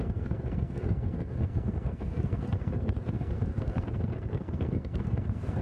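Wind buffeting the microphone on a moving river boat: a dense, fluttering low rumble that never lets up.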